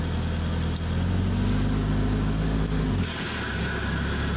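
Mercedes car's engine running at low revs and pulling as the front tyre climbs onto a plastic soda bottle, its pitch rising a little before dropping away about three seconds in, when a higher steady whine and hiss takes over. The bottle does not burst: no pop.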